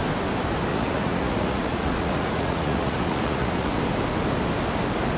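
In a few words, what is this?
stream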